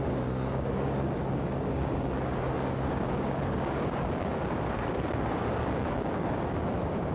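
Motorcycle engine running steadily while riding along at speed, mixed with heavy wind rush on the microphone. The engine's steady hum fades under the wind noise about halfway through.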